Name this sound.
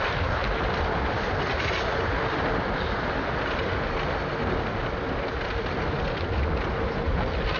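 vehicle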